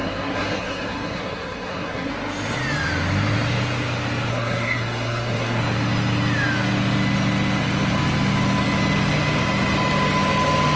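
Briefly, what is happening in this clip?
Adelaide Metro 3100 class diesel railcar approaching along the platform and running past.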